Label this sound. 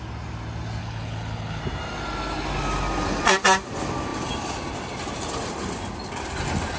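train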